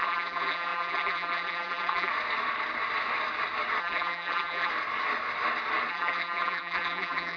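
Steady buzzing drone of aerobatic propeller planes flying overhead, heard through a television's speaker.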